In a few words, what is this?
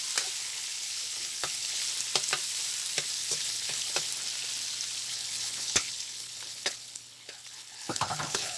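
frying food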